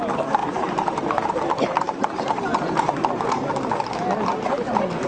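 Many Camargue horses walking on a paved street, their hooves clip-clopping in a dense, overlapping patter.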